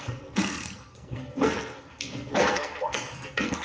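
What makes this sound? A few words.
plunger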